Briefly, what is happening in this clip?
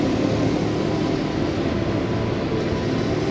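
Husqvarna Svartpilen 401's single-cylinder engine running at road speed, its note rising and falling with the throttle through the bends, over a steady rush of wind.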